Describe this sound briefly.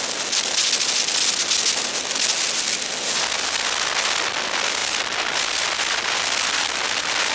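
Snowmobile running at speed along a groomed trail: a steady engine drone mixed with heavy wind rushing over the microphone.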